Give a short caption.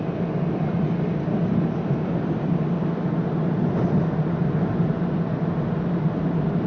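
Inside a moving DART light rail train: steady running noise of the car, a low hum with faint whining tones above it.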